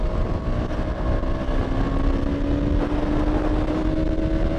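KTM Duke single-cylinder motorcycle engine running while riding, its pitch rising slowly and evenly as the bike gains speed. Heavy wind rumble on the microphone lies under it.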